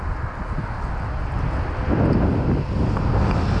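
Strong wind buffeting the microphone over the steady rush of water pouring across a concrete spillway, with a heavier gust about halfway through.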